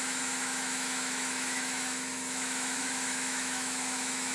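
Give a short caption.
Air compressor running steadily with a constant hum, under the hiss of air from a gravity-feed paint spray gun spraying a wall.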